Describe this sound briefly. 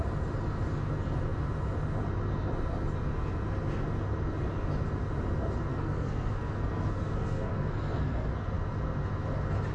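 A Suzhou Metro Line 2 B2-type train running steadily between stations, heard from inside the car: a constant low rumble with a few faint steady tones above it.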